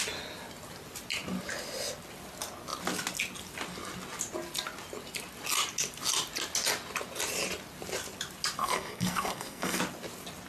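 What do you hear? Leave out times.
Clicks and clinks of fingers and food against steel and ceramic plates as rice is mixed by hand and mustard leaves are handled and torn. It is a scattered run of sharp ticks.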